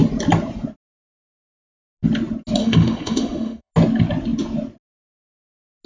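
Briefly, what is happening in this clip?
Computer keyboard and mouse clicks in five short bursts, each cut in and out abruptly by a microphone noise gate, with a low steady hum underneath while the sound is on.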